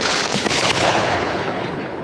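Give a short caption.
1.3G display fireworks.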